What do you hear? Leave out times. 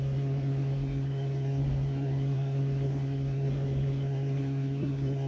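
A steady low mechanical hum, engine- or machinery-like, holding constant throughout with a fainter higher steady tone above it.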